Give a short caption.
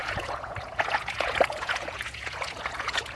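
Hands sloshing and splashing in shallow muddy water in irregular bursts, as fish are groped for by hand through the mud.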